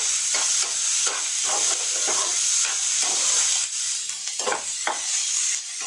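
Chopped onions and tomatoes sizzling in oil in a non-stick frying pan as they are sautéed, with a steady high hiss. A spatula scrapes and turns them in repeated strokes, about two a second.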